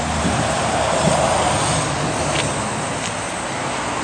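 Road traffic going past: a steady rushing noise that swells about one and a half seconds in and slowly fades.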